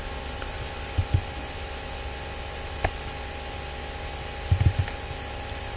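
Steady low hum with a faint thin tone above it, the background noise of the recording. A few soft low thumps come about a second in and again near five seconds, and a single short click comes at about three seconds.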